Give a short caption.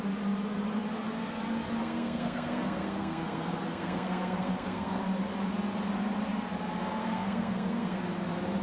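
Engines of a pack of oval-track race cars running together as they lap the circuit: a steady, blended engine drone that shifts slightly in pitch as cars go by.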